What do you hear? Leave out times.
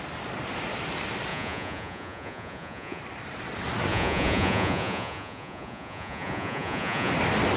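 Small waves breaking and washing up on a sandy beach.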